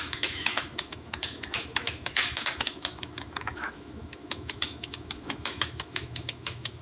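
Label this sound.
face slapping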